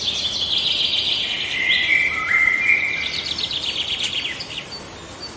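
Channel-logo intro sound: high whistling tones held for a second or so each, stepping down in pitch and back up, then a fluttering trill that fades out, over a steady hiss.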